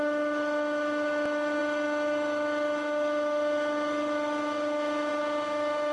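Hydraulic press pump running with a steady, high, droning whine while the ram travels, played backwards. It cuts off suddenly at the end.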